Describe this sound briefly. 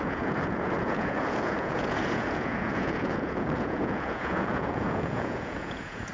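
Steady wind buffeting on a helmet camera's microphone while cycling, with road traffic noise mixed in; it eases briefly late on.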